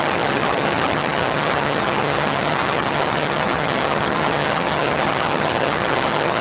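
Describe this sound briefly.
Steady rushing roar of a river in flood, its swollen water surging through a gorge.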